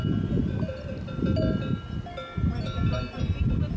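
Alpine cowbells on cattle ringing and clanking irregularly, several bells overlapping, with a low rumble of wind on the microphone underneath.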